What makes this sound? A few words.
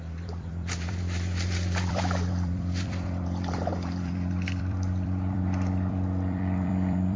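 engine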